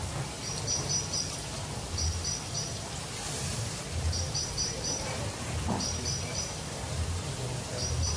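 An insect chirping: short high-pitched chirps in quick groups of three or four, the groups repeating about every second and a half to two seconds, over a low rumble that swells now and then.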